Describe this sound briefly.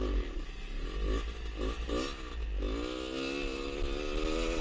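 Small two-stroke trail motorcycle engines revving, the pitch sweeping up and dropping back again and again as they are ridden up a dirt climb through the gears, with a steady rushing noise over them.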